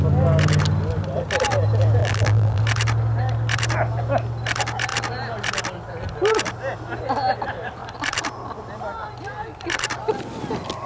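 DSLR camera shutter firing about a dozen single shots at irregular intervals, over a low steady hum that fades away.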